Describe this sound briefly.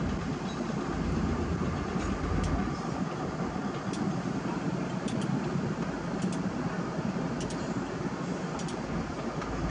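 A heavy diesel truck engine running steadily, with a low rumble that swells and fades.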